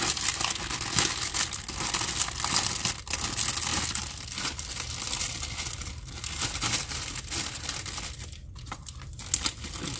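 Packaging being handled, crinkling and rustling continuously, then in sparser crackles near the end.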